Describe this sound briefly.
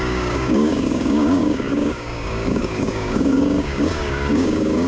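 Honda CR250 two-stroke single-cylinder dirt bike engine under way, revving up and dropping back again and again as the throttle is opened and closed. Its pitch rises on each pull, with short dips in loudness where the throttle is shut.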